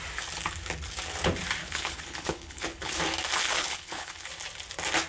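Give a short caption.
Plastic bubble wrap crinkling and crackling in the hands as it is slit open with a small folding knife and pulled apart.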